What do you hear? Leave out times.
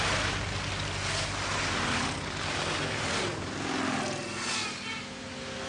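A stream of motorcycles, mostly Harley-Davidson V-twins, riding past one after another. The engines run and rev, their pitch rising and falling as each bike comes by.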